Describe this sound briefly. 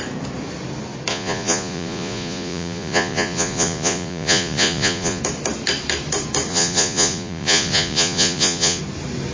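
A mixing utensil knocking against the bowl as cake batter is mixed by hand.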